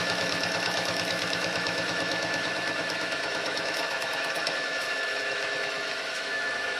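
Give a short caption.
Milling machine face milling a steel block with a 20 mm roughing end mill.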